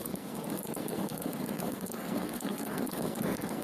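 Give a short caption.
Wood campfire crackling.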